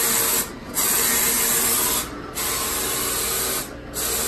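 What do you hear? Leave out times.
Roland FJ-50 eco-solvent wide-format inkjet printer printing.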